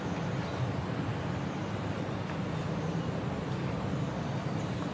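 Steady background noise: a low, even rumble under a broad hiss, with no distinct events.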